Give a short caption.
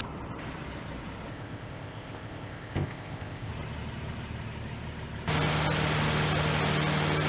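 Diesel engine of a truck-mounted hydraulic crane running at a steady speed while the crane lifts and swings a heavy load.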